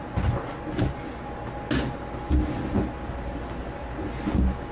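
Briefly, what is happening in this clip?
Scattered knocks and bumps of household things being handled, as a white plastic shell chair loaded with a pillow and blanket is picked up and set down.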